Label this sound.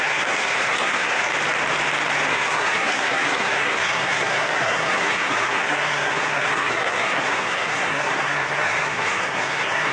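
crowd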